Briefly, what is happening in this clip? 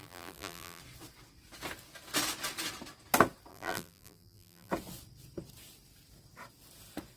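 Irregular series of sharp blows of a hand tool striking wood.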